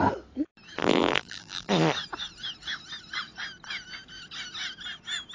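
A tabby Scottish Fold cat vocalising: a loud burst at the start, two louder calls about one and two seconds in, then a fast run of chirping chatter at about five chirps a second.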